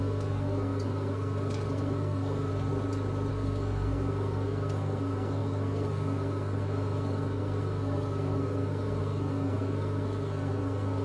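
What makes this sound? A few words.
potter's wheel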